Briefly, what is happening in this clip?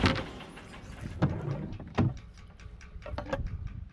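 Boatyard travel lift's engine running steadily at idle.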